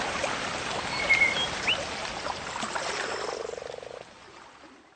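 Frogs croaking over a hissy outdoor ambience, with a few short high chirps and a rapid rattling croak about three and a half seconds in, fading out near the end.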